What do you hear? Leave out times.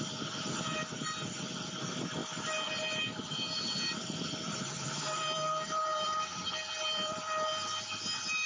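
CNC router spindle whining at a steady pitch while its router bit carves a relief pattern into a wooden panel, with a rough cutting noise underneath.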